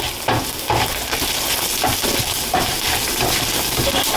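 Whole spices (black peppercorns, fennel and cumin seeds, dried red chillies) and raw rice sizzling in a little oil in a nonstick frying pan, dry-roasting over medium heat. A nylon spatula scrapes and clicks against the pan again and again as they are stirred.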